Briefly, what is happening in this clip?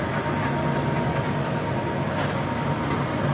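Wood pellet burner on a steam boiler running, a steady mechanical drone.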